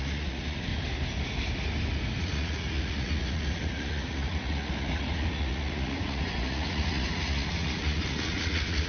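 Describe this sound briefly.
Cars of a mixed freight train (boxcars, tank cars, centerbeam lumber cars) rolling past on the track: a steady low rumble and rushing hiss with the rapid clatter of wheels on the rails.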